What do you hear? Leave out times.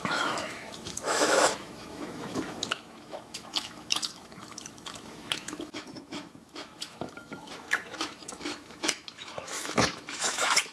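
Close-up eating sounds of braised pork backbone: wet chewing and lip-smacking with sharp little clicks of chopsticks and tableware.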